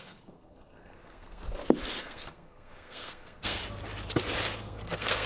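Plastic-bristled broom sweeping sawdust off a wooden sill plate in irregular brushing strokes, with a small knock about two seconds in.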